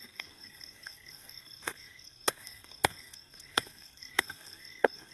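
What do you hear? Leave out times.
Crickets chirping in a steady, pulsing chorus, over sharp irregular knocks of wood being chopped by hand.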